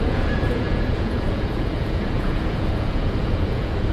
Central Station, Munich 德國 - In the station lobby
In the station lobby